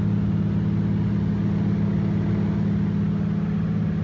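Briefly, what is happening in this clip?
De Havilland Beaver floatplane's engine and propeller running steadily in flight, a loud, even low drone heard from inside the cockpit.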